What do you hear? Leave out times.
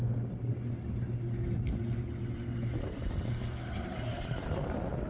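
Steady low hum and rumble of a moving aerial cable car cabin on the Montserrat line, heard from inside the cabin.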